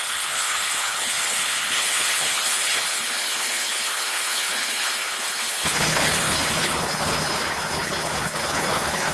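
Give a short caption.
Standing steam locomotive hissing steam steadily.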